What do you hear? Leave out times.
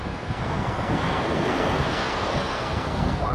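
Strong wind blowing on the microphone over waves breaking on the shore, a loud, steady rush of noise.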